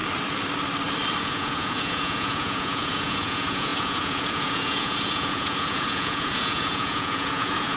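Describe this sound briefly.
Band sawmill running steadily while acacia logs are ripped lengthwise into slabs on its table, a constant mechanical drone with a high steady whine.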